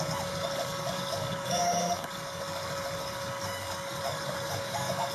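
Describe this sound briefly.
Desktop CNC engraving machine running a job: its stepper motors whine in short tones that keep changing pitch as the axes start, stop and change speed, over a steady whine.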